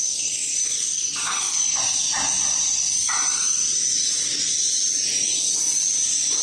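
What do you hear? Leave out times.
Dense, high-pitched chorus of white-nest swiftlets chirping inside a swiftlet nest house, loud and continuous.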